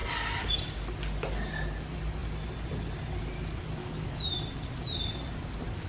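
Two short, high bird calls about three and a half seconds in, each a quick downward whistle, less than a second apart. They sit over a quiet background with a brief rustle near the start.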